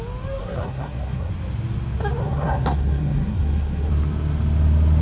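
Domestic hens clucking, with a few short calls. From about one and a half seconds in, a low engine hum rises steadily beneath them and becomes the loudest sound.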